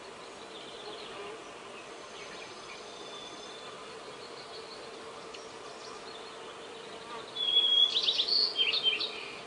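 White-crowned sparrow singing, starting about seven and a half seconds in: a clear whistle, then a run of buzzy, trilled notes. It sounds over a faint steady drone, with fainter high bird notes earlier.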